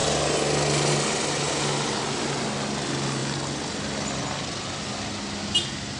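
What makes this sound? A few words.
engine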